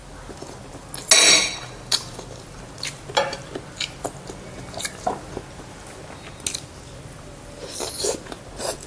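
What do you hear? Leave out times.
Close-miked chewing and crunching of fried rice and omelette, with scattered small clinks of a spoon and fork against a ceramic plate.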